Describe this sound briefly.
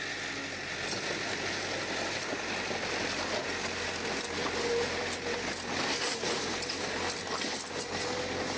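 Komatsu D31P crawler bulldozer's diesel engine running steadily while working, with rapid clattering and rattling from the machine throughout and the engine note rising a little now and then.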